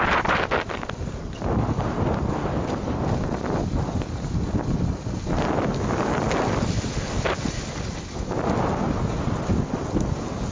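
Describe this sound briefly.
Wind buffeting the microphone of an action camera carried by a skier at speed, a loud low rush, mixed with the hiss and scrape of skis on groomed snow that swells and fades through the turns.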